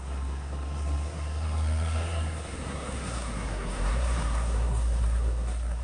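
Hino flatbed truck's diesel engine running as the truck drives past, a deep drone that swells as it comes close. About halfway through, the engine note drops lower as it goes by, and it is loudest just after that.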